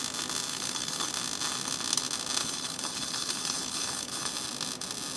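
MIG welding arc laying a seam weld on the old sheet-steel chassis of a Porsche 912E: a steady, even crackling hiss that starts a moment in and runs on without a break.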